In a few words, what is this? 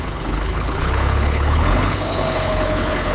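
tractor engine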